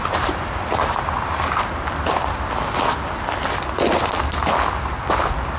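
Hiker's footsteps on a rocky dirt trail scattered with dry leaves, an uneven run of steps, loudest about three and a half seconds in.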